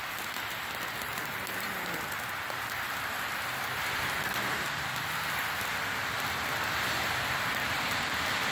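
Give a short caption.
Several metal-powder tube sparklers burning at once.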